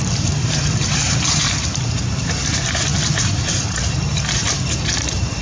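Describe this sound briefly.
Outdoor ambience: a steady low rumble, with scattered short dry crackles and rustles of dead leaves.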